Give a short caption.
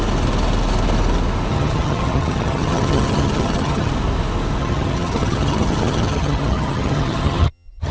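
Airbus sightseeing helicopter in flight, heard from inside the cabin: a steady loud drone of turbine and rotor with a low, pulsing rotor beat.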